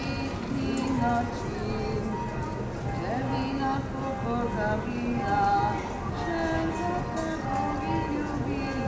Gosposka ulica, Jurčičeva ulica, Maribor, Slovenia - corners for one minute
one minute for this corner - gosposka ulica and jurčičeva ulica